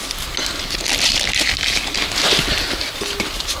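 Fishing landing net with a fish in it being handled and laid down on a stony bank: the mesh rustles and the frame and handle give scattered clicks and knocks.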